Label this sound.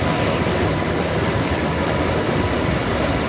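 aircraft engine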